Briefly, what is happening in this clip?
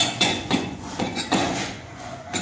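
Light metallic clicks and taps from a motorcycle engine's finned cylinder barrel being worked back and forth by hand down over the piston and onto the crankcase studs.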